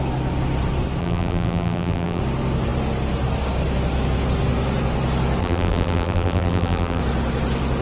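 Fishing boat's engine running steadily, with a hose splashing water over baskets of fish on the deck.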